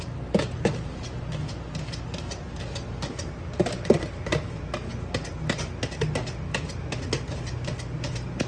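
Wire whisk clicking and tapping against the sides of a plastic bowl as it stirs cream and yogurt through chopped fruit, in quick irregular clicks several times a second, over a faint steady low hum.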